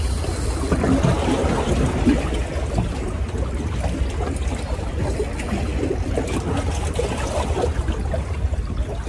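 Small sea waves lapping and splashing against shoreline rocks, an irregular watery trickling, over a steady low rumble.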